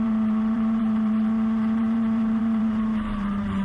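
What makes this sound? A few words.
race car engine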